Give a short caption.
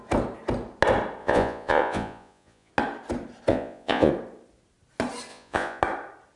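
Chef's knife chopping fresh basil on a wooden cutting board.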